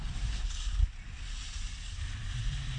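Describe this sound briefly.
Wind buffeting the action camera's microphone and skis hissing and scraping over packed snow during a fast downhill run.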